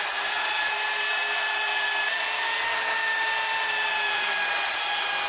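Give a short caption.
Ryobi belt sander running on an old painted wooden tabletop: a steady motor whine with the sanding belt rubbing on the wood.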